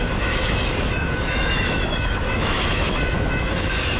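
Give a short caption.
Double-stack container freight train rolling through a level crossing, its wheels clacking over the rails in a steady rhythm, while the crossing's warning bell rings without pause.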